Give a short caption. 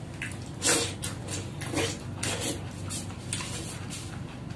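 Close-up wet mouth sounds of someone chewing and sucking cooked drumstick (moringa) pods: a run of short, wet smacks and slurps.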